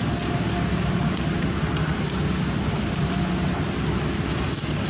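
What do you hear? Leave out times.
Steady outdoor background noise: a low rumble under an even high-pitched hiss.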